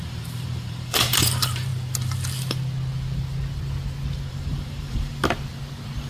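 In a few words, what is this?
wood splitting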